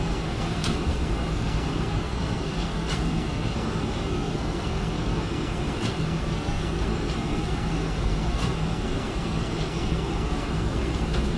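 Steady low rumble and hum of a ZPMC ship-to-shore gantry crane's machinery, heard from inside the operator's cab as the spreader lowers a hatch cover, with a few faint clicks.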